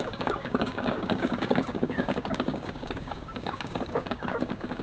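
Chickens and ducks feeding on grain scattered over hard-packed dirt: a dense, uneven patter of quick pecks and taps.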